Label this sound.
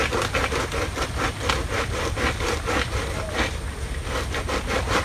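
tree climbing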